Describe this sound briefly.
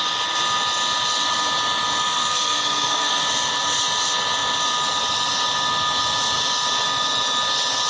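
Boeing CH-47 Chinook helicopter's twin turboshaft engines running on the ground with its rotors turning: a loud, steady, high-pitched turbine whine.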